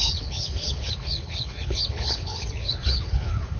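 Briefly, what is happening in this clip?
Small birds chirping.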